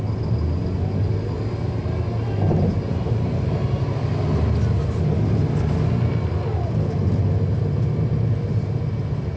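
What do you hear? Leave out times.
Cummins ISL9 inline-six diesel engine of a 2010 NABI 40-SFW transit bus running, heard from inside the bus along with road noise, a steady low drone whose pitch rises and falls in places.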